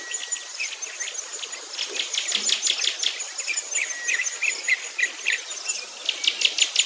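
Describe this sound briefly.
Birds chirping and insects trilling.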